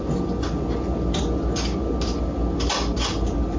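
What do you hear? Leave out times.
Irregular light clicks and taps of a kitchen strainer being worked over the sink as thawed grated zucchini is pressed and shaken to drain off its liquid. A steady low hum runs underneath.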